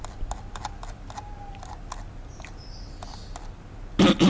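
Scattered soft clicks of a computer mouse and its scroll wheel while a web page is scrolled, then a brief loud vocal noise with a falling pitch near the end.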